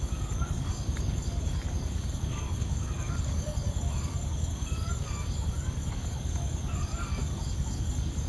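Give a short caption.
Steady outdoor insect chorus, a high continuous shrilling, with faint scattered short calls of small animals or birds.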